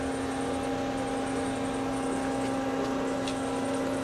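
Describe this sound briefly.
1983 Matsuura MC-760-V2 CNC vertical machining center running under power with a steady hum.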